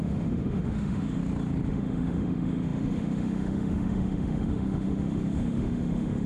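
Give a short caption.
Racing kart engine running at speed, heard from the driver's helmet.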